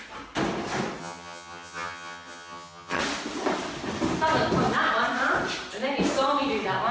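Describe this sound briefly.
A dog searching among cardboard boxes on a tiled floor for a hidden scent, with scattered sharp knocks and scuffs as it noses and bumps the boxes.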